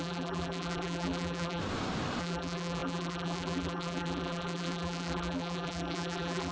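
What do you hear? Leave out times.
Steady rushing of mountain stream water and a small waterfall.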